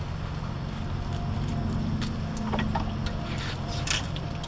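Clothes hangers clicking and tapping against a wooden hanging rod as clothes are hung up, a few scattered light clicks over a steady low mechanical hum.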